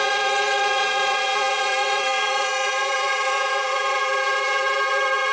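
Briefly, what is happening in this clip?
Air-powered train horn fitted to an Acura Integra, blowing one continuous, loud chord of several notes.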